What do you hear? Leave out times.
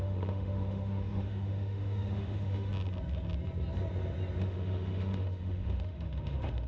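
Competition car engine under hard acceleration, its pitch climbing and dropping back several times as it shifts up through the gears.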